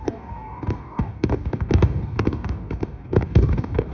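Aerial fireworks shells bursting in a rapid barrage: overlapping bangs and crackles, several a second, coming thicker from about halfway through.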